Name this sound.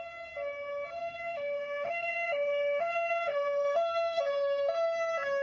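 police siren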